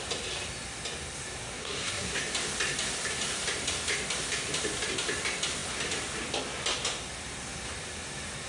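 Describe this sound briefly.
Stir-frying in a wok over a high gas flame: food sizzling while a metal ladle clanks and scrapes against the wok many times, over a steady low rush.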